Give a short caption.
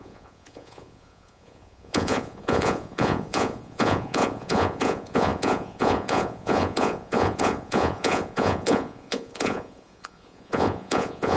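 Hand tool working on a riding mower engine that will not turn over.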